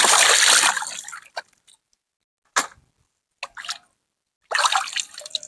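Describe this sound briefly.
Water sloshing and splashing in a plastic kiddie pool among floating water balloons, in separate bursts.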